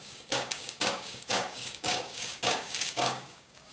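Scissors cutting through brown kraft pattern paper: about six crisp snips, roughly two a second, with a quieter pause near the end.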